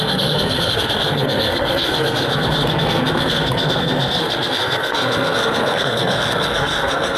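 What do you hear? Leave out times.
Roundhouse Karen, a small gas-fired live-steam garden railway locomotive, running along the track: a steady hiss with a constant rattle and fast clicking of wheels and rolling stock on a rough ride.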